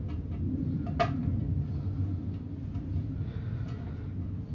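A sharp click about a second in, a plastic wheel-liner grommet being pushed into a square hole filed in a sheet-steel panel. A few fainter clicks and a steady low hum lie under it.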